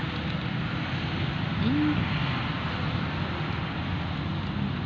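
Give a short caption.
Steady outdoor background noise of wind on the microphone and road traffic, with no distinct event.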